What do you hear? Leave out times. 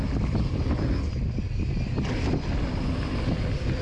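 Heavy wind rushing over the microphone on a fast mountain-bike descent, mixed with knobby tyres rolling over a loose dirt trail. The rush is steady, easing briefly a few times.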